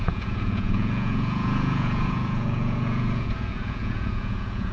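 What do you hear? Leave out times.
Kawasaki Brute Force 750 ATV's V-twin engine running under changing throttle, its pitch rising and falling, with occasional knocks and clatter.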